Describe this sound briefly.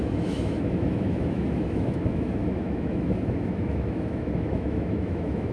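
Steady tyre and road noise of a car driving at speed, heard from inside the cabin.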